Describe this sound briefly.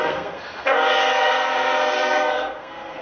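Diesel freight locomotive's multi-chime air horn.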